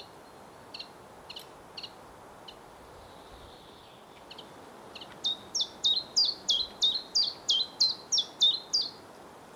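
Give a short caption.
Common chiffchaff singing.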